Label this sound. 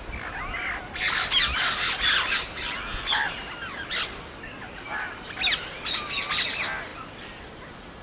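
bird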